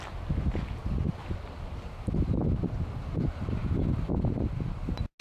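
Footsteps on wet gravel and wind and handling noise on a handheld camera's microphone, irregular low thumps that grow stronger about halfway through. Near the end the sound cuts out briefly, then a short, loud burst of noise follows.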